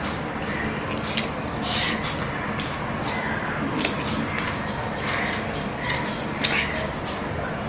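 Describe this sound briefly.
Close-miked hand-eating sounds: a man chewing rice and curry and working it with his fingers on a steel plate, giving irregular wet smacks and clicks over a steady background hiss.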